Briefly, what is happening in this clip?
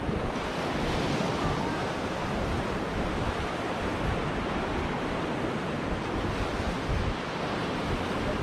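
Rushing whitewater of river rapids, a steady noisy rush of water with wind buffeting the microphone.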